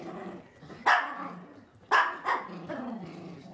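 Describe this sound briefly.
Yorkshire terriers play-barking in rough play: four sharp, loud barks, the last two close together.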